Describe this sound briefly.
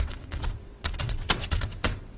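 Fast typing on a computer keyboard, key clicks in irregular runs with short pauses.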